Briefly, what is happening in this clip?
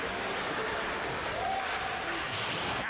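Ice rink game sound: indistinct spectators' and players' voices and calls.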